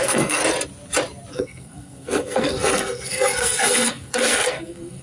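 Rubbing and scraping noises from hands working parts at the timing-chain end of an engine, in three stretches with the last and shortest the loudest.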